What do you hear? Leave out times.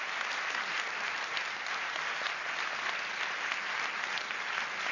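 Theatre audience applauding a curtain call, a steady dense ovation.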